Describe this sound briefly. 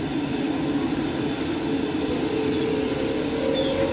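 Kachoris deep-frying in a large karahi of hot oil, a steady low roar from the frying station.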